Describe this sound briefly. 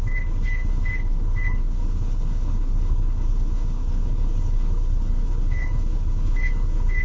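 Countertop microwave oven running with a steady low hum, its keypad giving short high beeps.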